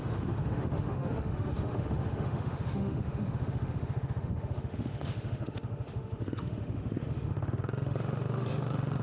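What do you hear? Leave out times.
Motorcycle engine running steadily as it rides along, a constant low hum.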